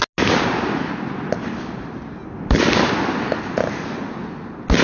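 Ground-launched consumer fireworks firing shots into the air: a small pop near the start, then sharp bangs about two and a half and four and a half seconds in, the second followed by a quick run of crackling pops. Each bang trails off slowly.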